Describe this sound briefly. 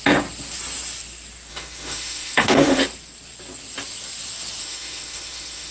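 Fresh spindle tree leaves sizzling and hissing with steam in a hot electric skillet as they are tossed with two wooden spatulas, with irregular sharp knocks of the wood against the pan. It is the first stage of pan-roasting the leaves for tea, when the steam comes off them.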